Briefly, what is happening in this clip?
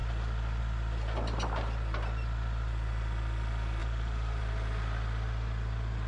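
Kubota L4701 compact tractor's diesel engine running steadily.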